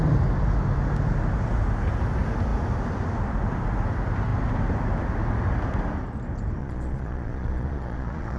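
City street traffic noise: a steady rush of passing cars, easing off about six and a half seconds in.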